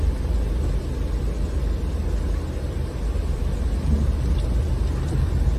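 Snowstorm ambience over a highway: a steady low rumble of wind and road traffic, which cuts off suddenly near the end.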